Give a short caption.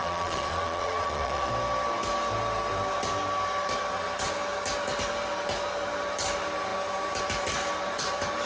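Hot-air popcorn popper running: its fan makes a steady whirring hum with a constant whine, while kernels pop as sharp clicks.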